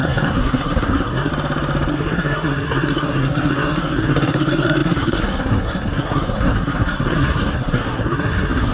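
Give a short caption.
KTM 350 EXC-F dirt bike's single-cylinder four-stroke engine running steadily as the bike is ridden along.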